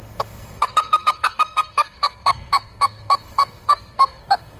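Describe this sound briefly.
Handmade squirrel call worked in sharp, squirrel-like barks: a fast run that slows as it goes.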